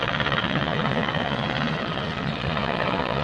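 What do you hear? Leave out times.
Helicopter shutting down: its engine gives a steady rushing hum with a low drone underneath.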